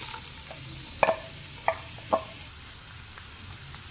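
Sliced onions sizzling in hot oil in a karahi just after being tipped in, the sizzle dying down as the oil cools around them. Three sharp knocks come between one and two and a half seconds in.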